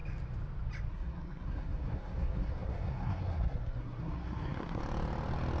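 Wind buffeting the microphone outdoors: a loud, unsteady low rumble throughout, with a couple of faint short high chirps near the start.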